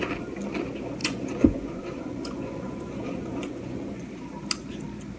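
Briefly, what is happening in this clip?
Two people chewing and crunching potato chips.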